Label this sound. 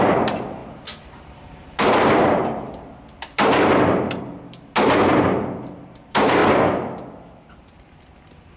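pistol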